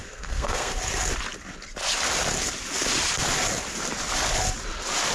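Hand-held berry picker combing through dense blueberry bushes: rustling and scraping of leaves and twigs, rising and falling unevenly.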